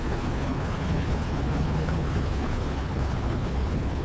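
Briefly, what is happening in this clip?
Steady low rumble of road traffic.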